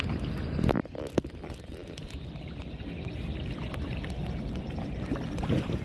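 Water splashing as a snorkeler in fins ducks under and kicks down, with sharper splashes about half a second in and again near the end, over steady wind noise on the microphone.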